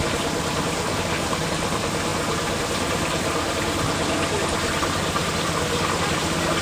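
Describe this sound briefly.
Steady rush of water in a canal lock.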